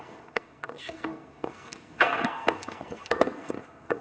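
Scattered light taps, clicks and rubbing of parts being handled in a shop press as a PVC pipe is set over a T56 transmission's synchronizer and gear stack, with a short metallic ring about two seconds in.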